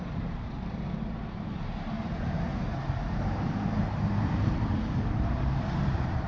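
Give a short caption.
Strong wind buffeting the microphone over road traffic.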